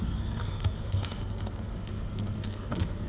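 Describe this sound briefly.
Computer keyboard being typed on in short, irregular runs of key clicks.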